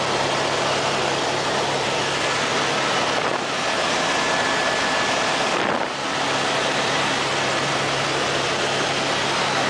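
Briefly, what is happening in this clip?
Helicopter engine and rotor noise heard from inside the cabin in flight: a loud, steady din with a few held tones, and one brief knock late on.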